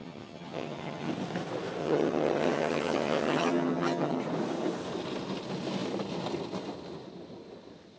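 Water spray from a PDQ Tandem Surfline car wash hitting the car's body and windows, heard from inside the car. The rush builds about half a second in, stays loud for several seconds, then fades away near the end.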